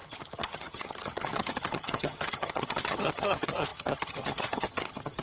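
Many rapid, overlapping footfalls on hard ground, a troop arriving at speed.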